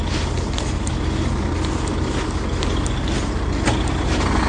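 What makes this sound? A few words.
truck engine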